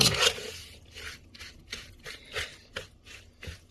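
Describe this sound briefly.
Wooden spoon stirring marinated eggplant skins in a bowl: irregular clicks and scrapes as the spoon knocks the bowl and moves through the wet mixture.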